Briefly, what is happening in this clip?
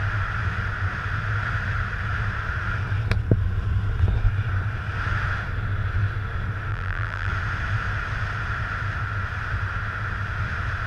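Wind rushing over the camera's microphone in paraglider flight.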